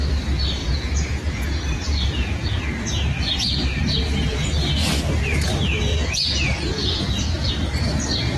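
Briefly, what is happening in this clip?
Small birds chirping and calling, many short quick chirps throughout with a few louder ones, over a faint low steady rumble.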